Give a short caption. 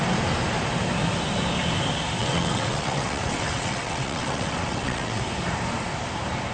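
Steam locomotive working slowly away while hauling goods wagons: a steady rumble and hiss, with steam blowing from the cylinders, that fades gradually as it draws off.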